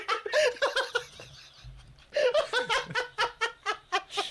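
People laughing in two bouts of rapid, rhythmic, high-pitched giggling: one in the first second, and another starting about halfway through that runs almost to the end.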